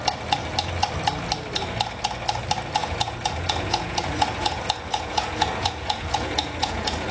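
Wilesco toy steam engine running and driving an Empire model water pump through a string belt: a steady, even run of sharp clicks, about five a second, over a steady hiss.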